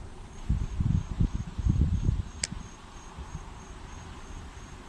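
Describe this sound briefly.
Insects chirping in a steady, even high pulse, with wind buffeting the microphone in low gusts.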